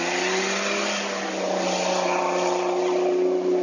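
Toyota Land Cruiser 70-series 4x4 engine held at high revs, its note climbing at the start and then staying steady, as the truck drives through deep muddy floodwater, with a heavy rush of splashing water.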